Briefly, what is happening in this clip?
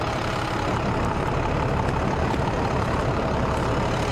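International DT466 inline-six diesel engine idling steadily, heard close up at the open engine bay.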